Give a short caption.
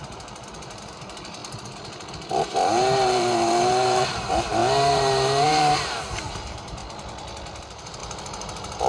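Chainsaw cutting overhanging tree branches.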